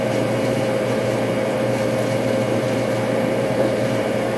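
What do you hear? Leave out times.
Steady machine hum with one constant tone above it over an even hiss, unchanging throughout.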